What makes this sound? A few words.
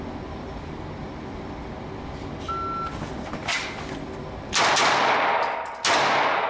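pistol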